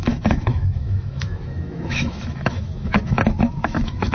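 Irregular sharp clicks and knocks, handling noise from the camera being moved and held close, over a low steady rumble.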